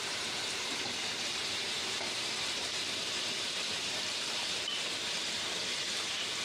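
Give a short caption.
Water spraying steadily from a pull-out kitchen faucet's spray head into a bowl in a stainless-steel sink as a raccoon handles it, a continuous hiss.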